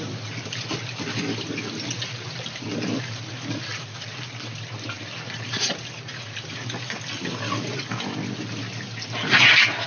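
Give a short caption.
A large group of raccoons munching food together: a dense, wet crackle of chewing and smacking.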